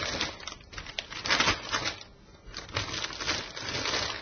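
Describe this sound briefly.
Large clear plastic vacuum storage bag crinkling and rustling as it is handled, opened out and folded flat, in irregular bursts with brief pauses.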